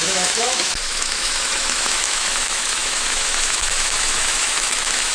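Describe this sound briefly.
Pork belly sizzling on a hot griddle plate: a steady hiss with scattered pops and crackles of spitting fat.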